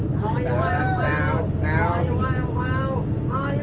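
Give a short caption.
A man singing long, wavering, ornamented notes over the steady low drone of a ferry's engine.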